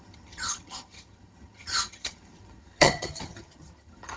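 Steel tools clinking and scraping against the pistol barrels and vise as the turn-off barrels are worked loose, a few scattered clinks with one sharp metallic knock about three seconds in.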